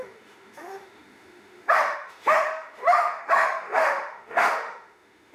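German Shepherd-type dog giving a few soft whines, then barking about seven times in quick succession from a little over one and a half seconds in: excited barking as it leaps at a light reflection on the wall.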